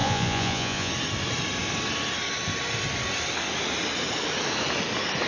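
Loud, steady rushing of water churned up by a large ship's steel hull sliding past and into the river during its launch.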